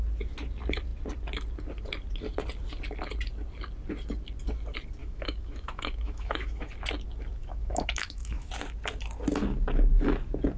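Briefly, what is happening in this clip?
Close-miked eating sounds.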